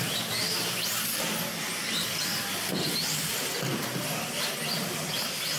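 Electric 1/10-scale Losi XXX-4 four-wheel-drive RC buggies racing: their motors whine up and down in pitch as they speed up and slow down. Two sharp knocks, about three and four seconds in, are the loudest sounds, as cars hit the track.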